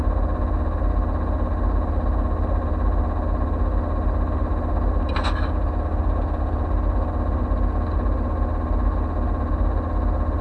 Sound effects > Other mechanisms, engines, machines
A recording of the inside of a train from a recent trip to London using a contact mic.
contact, field, mic, recording, rumble, train